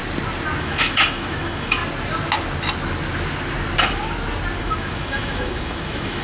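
A few light clicks and taps of crockery as fried appe and a serving plate are set against a ceramic plate, the sharpest tap about a second in, over a low steady room hum.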